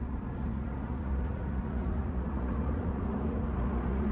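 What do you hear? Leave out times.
BMW race car's engine idling, heard inside its stripped cabin, the steady engine note wavering slightly and growing gradually louder.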